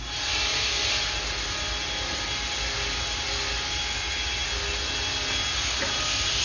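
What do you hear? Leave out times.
Home-built radio-controlled lawn mower running.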